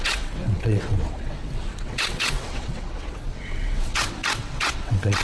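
Still-camera shutters clicking in quick runs: four fast clicks at the start, two more about two seconds in, and a scatter of single clicks in the last second and a half, over low murmured voices.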